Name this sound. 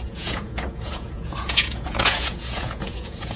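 paper money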